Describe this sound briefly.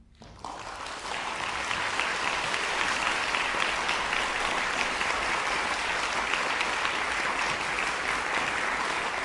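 Audience applause.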